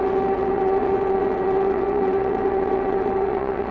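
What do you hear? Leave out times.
City bus running, heard from on board.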